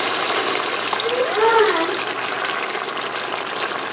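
Coconut milk poured in a stream into a hot pot of shrimp, pigeon peas and red bell pepper, splashing over a faint sizzle.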